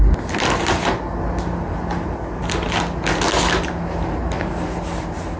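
A few heavy bumps as the recording phone is handled, then several short rustles of a paper tissue held up to the face, about half a second in and again around two and a half seconds in.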